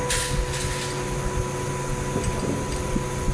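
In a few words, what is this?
machinery hum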